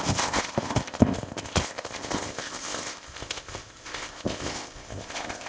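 Clear plastic shrink wrap crinkling and crackling as it is handled and pulled off a cardboard helmet box, a dense, unbroken run of crackles.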